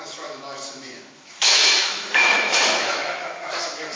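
Men's voices echoing in a large hall. About one and a half seconds in, a sudden loud burst of noise with a thud cuts in, breaks off briefly, and carries on almost to the end.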